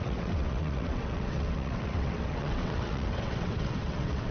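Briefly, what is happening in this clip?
Komatsu PC88 excavator's four-cylinder 3.3-litre diesel engine and hydraulics running steadily under load while a hydraulic attachment works against the ground.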